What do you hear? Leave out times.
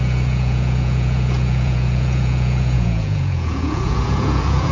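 Diesel dump truck engine running while the tipper bed is raised to dump its load of soil and rock.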